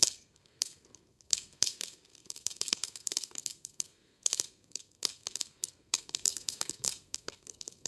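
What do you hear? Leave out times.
Kiln-dried kindling burning in a metal ice-bucket fire pit, crackling with many sharp, irregular pops, some of which throw sparks and embers.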